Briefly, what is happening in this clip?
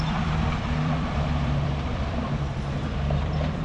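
Heavy diesel earthmoving machinery running with a steady low engine drone.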